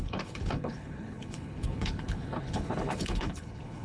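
A summer flounder (fluke) flopping and slapping on a boat deck: quick knocks and slaps in two flurries, one at the start and one about two seconds in, over a steady low rumble.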